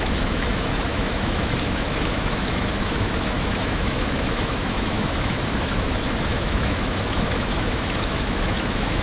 種瓜坑溪, 成功里, Puli Township - Flow
Stream sound, Flow
Nantou County, Taiwan, 19 April 2016